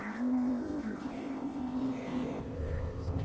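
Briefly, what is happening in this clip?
Ski-Doo Freeride's 850 two-stroke engine revving up and down in deep snow.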